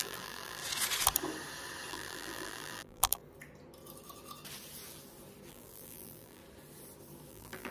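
Teeth being brushed with a toothbrush at a bathroom sink, a soft scrubbing over a low steady hum. It opens with two short loud rushes of noise, and there is a sharp click about three seconds in.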